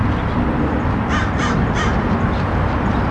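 A crow cawing several short times in quick succession, about a second in, faint over steady outdoor background noise.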